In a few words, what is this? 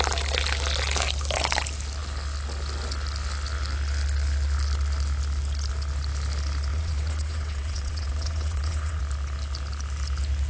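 pouring water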